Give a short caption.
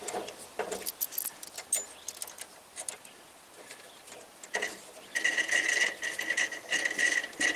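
Small metal hand tools clinking and scraping on a brake line during flaring preparation.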